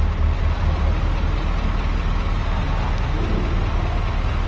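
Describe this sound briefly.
Diesel engine of an Isuzu slide-on transport truck running as the truck creeps forward.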